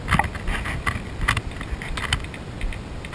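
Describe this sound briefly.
Rustling and scattered sharp clicks and knocks close to the microphone.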